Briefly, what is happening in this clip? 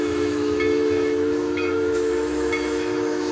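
Steam locomotive's chime whistle blown in one long, unbroken chord of several tones.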